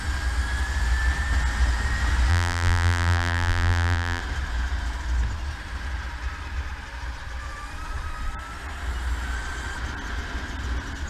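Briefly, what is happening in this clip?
SodiKart electric go-kart's motor whining as it drives, the pitch rising steadily several times as it accelerates down the straights and dropping back for the corners, over a heavy low rumble.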